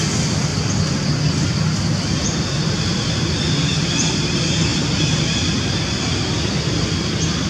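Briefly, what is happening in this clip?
Steady outdoor background noise: a constant low hum under an even hiss, with faint high chirps now and then.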